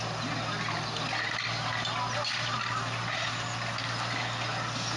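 Pool replastering work: a steady low machine hum runs throughout, with a few short scraping strokes of trowels on wet plaster about one and two seconds in, and faint voices.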